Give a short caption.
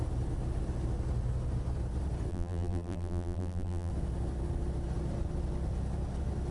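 Semi truck's diesel engine and road noise heard from inside the cab: a loud, steady low drone as the truck drives at highway speed.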